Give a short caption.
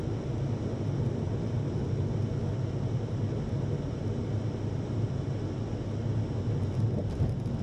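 A car driving on a paved road, heard from inside the cabin: a steady low rumble of road and engine noise.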